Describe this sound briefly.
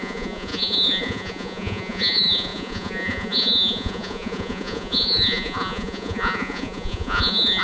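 Honey bees buzzing around flowers, a steady low hum.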